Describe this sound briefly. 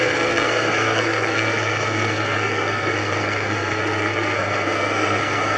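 Motorcycle engine running at a steady road cruise, heard from the rider's own bike.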